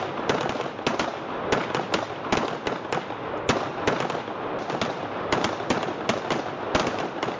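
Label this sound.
pistol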